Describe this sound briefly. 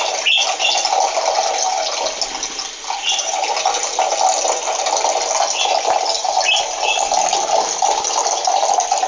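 Water running steadily from a bathroom sink tap.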